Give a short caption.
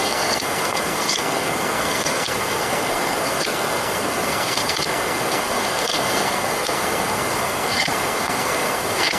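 Knife blade carving a bark-covered stick.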